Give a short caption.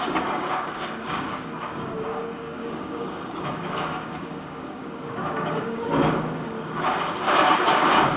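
Caterpillar hydraulic excavator demolishing a building: engine and hydraulics running steadily while debris crunches and clatters in waves.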